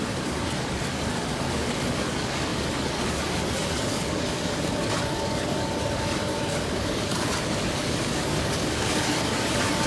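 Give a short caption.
Peanut processing machinery running: a steady mechanical clatter and hum, with a faint whine that comes and goes.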